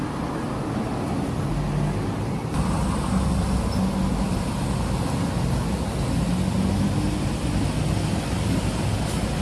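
Street traffic: cars and a lorry passing, their engines running under a steady road rumble that grows a little louder about two and a half seconds in.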